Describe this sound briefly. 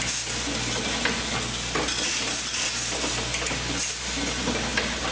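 Automated grommet dial-table assembly machine running: a steady clatter of small metal parts and hissing air from its pneumatic grippers and cylinders, with many small clicks.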